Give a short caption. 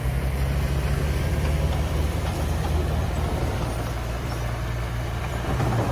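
Komatsu D20A small crawler dozer's diesel engine running steadily while it pushes dirt.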